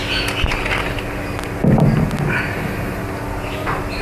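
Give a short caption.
The gearbox cover of a spice-mixer machine being pushed back onto its housing by hand, giving a few separate knocks and clunks.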